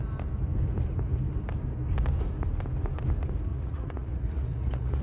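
Steady low rumble of a car's engine and tyres heard from inside the cabin while driving, with scattered light clicks and rattles.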